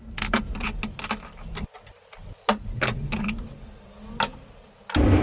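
Metal tools and steel parts clinking and knocking as they are picked up and set down on a wooden workbench, a string of sharp irregular clicks over handling rumble. Near the end a loud steady noise starts abruptly.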